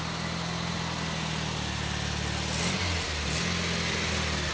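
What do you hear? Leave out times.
1967 Volkswagen Beetle's air-cooled flat-four engine running as the car is driven slowly and manoeuvred, its pitch rising and falling.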